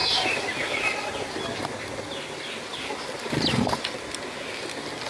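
Sparrows chirping in short, scattered calls, with a brief low thump about three and a half seconds in.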